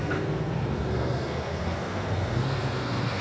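A line of cars driving past one after another at low speed, a steady hum of engines and tyres on the road, with voices from the watching crowd mixed in.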